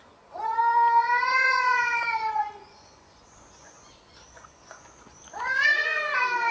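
Cats yowling in a fight: two long, drawn-out yowls. The first comes about half a second in and lasts about two seconds. The second starts near the end, rising quickly, then sliding down in pitch.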